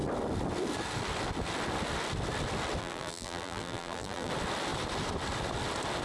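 Wind buffeting the microphone of a camera on a moving bicycle: a loud, steady rush of wind noise while riding at speed.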